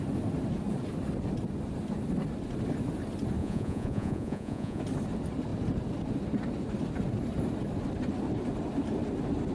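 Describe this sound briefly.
Narrow-gauge steam locomotive 99 731 and its train running: a loud, even rumble of wheels and running gear.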